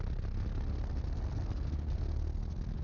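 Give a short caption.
Racing kart engine running hard, recorded from the kart itself, its pitch climbing slowly along the straights, under loud, steady wind rumble on the microphone.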